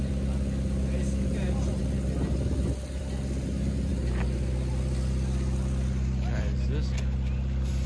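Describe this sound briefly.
A combustion car engine idling loudly and steadily with a deep, even note.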